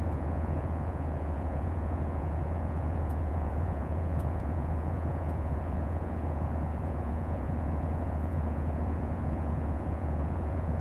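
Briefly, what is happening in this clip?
Steady cabin drone inside a Boeing 737-900 airliner: an even rushing of air and engine noise over a strong low hum, with faint steady tones above it.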